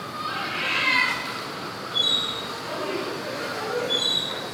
Les Sables-d'Olonne, France - Seagulls nest on the church
Ici les goelands ont élu domicile sur l'église.
Prise de son depuis la rue, quelques passants.
There was some seagulls nest above the church, recorded by the street, some peoples.
/zoom h4n intern xy mic
20 June, 17:12